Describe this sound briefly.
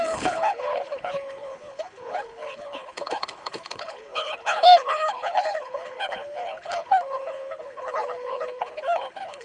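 A flock of whooper swans calling all the time, many honking calls overlapping one another.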